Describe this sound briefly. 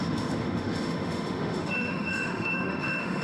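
Norfolk Southern diesel locomotive running on down the track, its engine and wheel rumble slowly fading as it moves away.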